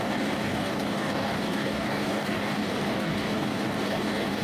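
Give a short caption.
Close-up of a Sri Lanka Railways Class M10 diesel-electric locomotive's engine running steadily at idle, a loud even hum with a constant low drone.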